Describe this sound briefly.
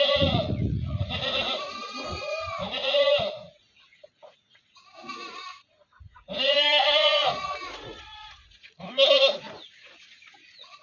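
Goats bleating over and over, about eight wavering calls, some long and drawn out, with short gaps between them.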